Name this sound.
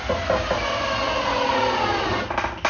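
drill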